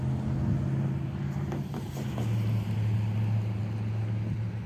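A steady engine hum, dropping a little in pitch about two and a half seconds in.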